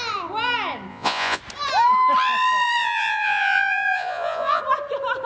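A hockey stick hits a powder-filled gender-reveal puck with a sharp crack about a second in. It comes between children's excited squealing and a long, high, excited scream that slowly falls in pitch.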